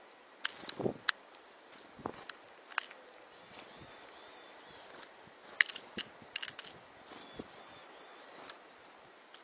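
Small songbirds of the tit family calling: two runs of rapid, wavering high notes, one in the middle and one later. Around them, sharp clicks and taps as varied tits land on and peck seed from a small metal tin held in a gloved hand.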